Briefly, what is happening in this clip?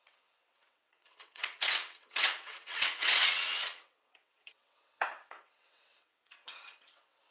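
Cordless impact driver running on the bolts that hold a 36-tooth sprocket to a bicycle wheel hub.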